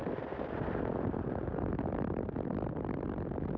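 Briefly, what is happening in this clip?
Wind rushing over the microphone and road noise from a vehicle driving on a paved road.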